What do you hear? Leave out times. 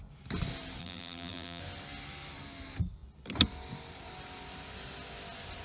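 Electric power-window motor of a 2013 Ford Mustang driving the door glass while its one-touch function is reset, running with a steady hum in several stretches.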